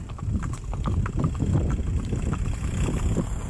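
Horses' hooves clip-clopping steadily on a tarmac road, with a car driving up and passing close alongside the horses.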